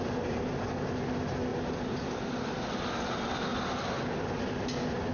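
Steady roar of glassworks furnace burners and blowers with a constant hum. The hiss of a gas torch flame at the glass rises for about a second near the middle, and there are a few light metallic clinks of tools.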